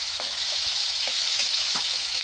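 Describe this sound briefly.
Onions, chillies and spice paste sizzling in hot oil in a stainless steel kadai. A steel spatula stirring them scrapes and taps the pan now and then.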